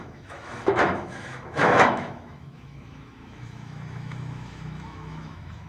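Footsteps crunching on gravel, three steps about a second apart, the last the loudest. After them comes a low, steady hum.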